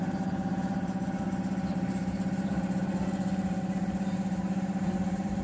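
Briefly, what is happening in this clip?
Engine of a river passenger launch running steadily while underway, one unbroken low drone.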